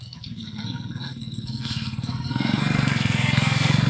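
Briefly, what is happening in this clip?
Motorbike engine running steadily at low revs.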